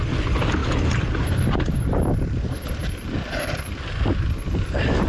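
Mountain bike ridden over rough rocky ground: a steady rumble of wind and bumps on the microphone, with the bike rattling and clicking over the rocks.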